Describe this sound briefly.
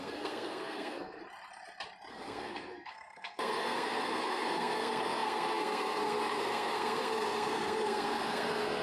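Diesel engine of a JCB Eco Xpert backhoe loader running under load while its loader bucket pushes soil.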